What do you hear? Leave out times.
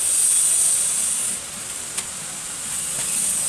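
Plastic bottom cover of an Acer A314-32 laptop being pried off its case.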